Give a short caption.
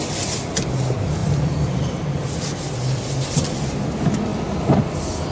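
Road traffic.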